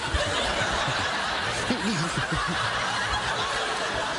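Studio audience laughing steadily, a dense crowd laugh with no break.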